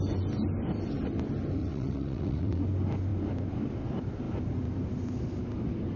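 GWR diesel passenger train moving past along the platform: a steady low engine hum with the rumble of the coaches rolling by.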